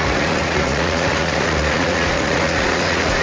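Indian diesel locomotive engine running steadily, a continuous low rumble with one steady high tone held over it, heard close up as the locomotive moves slowly in to couple.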